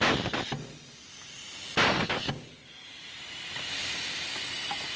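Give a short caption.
Pneumatic cable insulation stripping machine.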